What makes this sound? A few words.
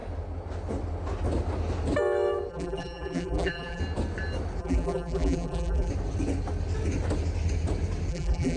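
freight train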